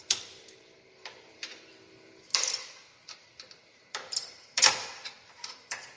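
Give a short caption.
Hand tools scraping, tapping and prying against a machined steel knife blank held in a steel machine vise.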